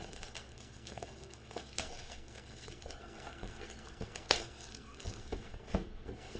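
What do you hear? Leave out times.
Plastic shrink wrap being torn and crumpled off a sealed trading-card box: irregular crinkling rustles.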